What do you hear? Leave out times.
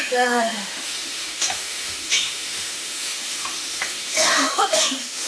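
Wooden spatula stirring and scraping cubed food around a pot on an induction hob, the food sizzling steadily as it fries, with several sharp scrapes against the pot.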